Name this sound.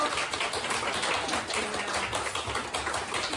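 applause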